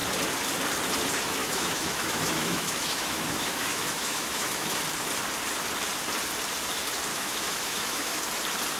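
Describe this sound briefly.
Heavy rain falling steadily.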